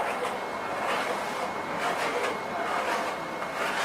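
Hairbrush bristles drawn through long hair in several faint, swishing strokes.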